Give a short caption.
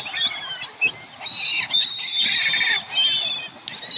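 A flock of gulls calling over one another: many overlapping high squawks and cries that swell and ease in waves, from birds crowding in to be fed.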